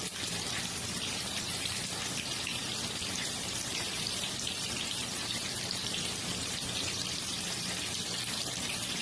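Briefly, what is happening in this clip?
Chicken pieces shallow-frying in hot oil in a frying pan: a steady, dense sizzle.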